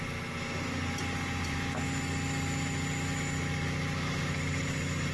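Diesel engine running steadily with an even low hum that grows a little fuller about two seconds in.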